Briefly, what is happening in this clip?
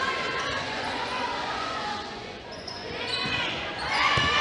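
Volleyball rally in a gymnasium.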